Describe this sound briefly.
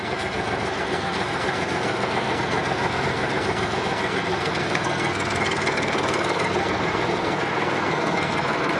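Tractor engine running steadily at idle.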